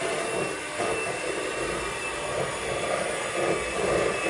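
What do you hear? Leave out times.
Electric hand mixer running, its beaters churning a chocolate cake batter in a metal bowl with a steady motor whine.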